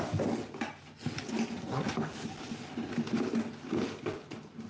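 A cardboard toy box and its packaging being handled close to the microphone: irregular rustling, scraping and tapping.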